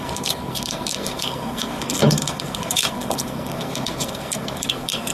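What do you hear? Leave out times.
Small metallic clicks and rattles of a metal screw cap being twisted and fumbled on a bottle of kaoliang liquor.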